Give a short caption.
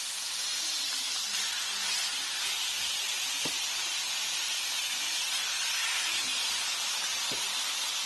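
Raw chicken breast pieces sizzling steadily as they fry in hot melted butter in a pan, with a few faint clicks as pieces are handled.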